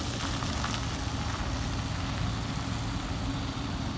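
Pickup truck's engine running as it drives slowly over a wet, muddy dirt track, with a steady hiss over it.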